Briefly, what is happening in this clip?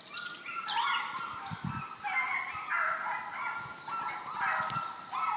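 A pack of dogs baying on a rabbit's trail, many voices overlapping without a break, faint and distant. Their cry shows the pack is still running the rabbit.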